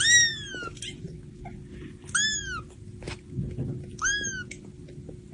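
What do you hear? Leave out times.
A cat meowing.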